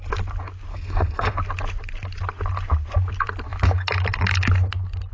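Quick footsteps and rustling through tall dry grass, over a heavy low rumble of wind and handling noise on a body-worn camera's microphone. A loud thump comes about three and a half seconds in.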